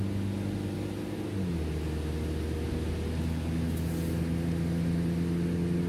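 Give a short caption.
Car driving on a slush-covered road, heard from inside the cabin: a steady hiss of the tyres through slush under the engine.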